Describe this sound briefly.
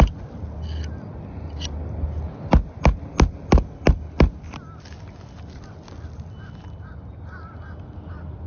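Hammer driving roofing nails through an asphalt shingle.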